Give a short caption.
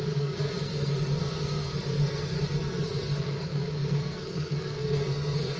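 Steady low hum with an even hiss of water circulating through a fish-farm tank, heard underwater, with no change throughout.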